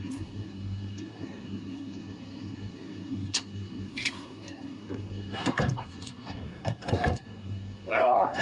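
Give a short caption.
Scattered metal clunks and knocks as the heavy differential carrier of a G73 truck axle is worked loose with a strap and pulled out of the axle housing.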